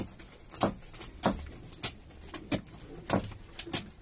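Kitchen knife chopping chayote squash on a wooden block: seven sharp chops at a steady pace, about one every 0.6 seconds, each blade stroke cutting through into the wood.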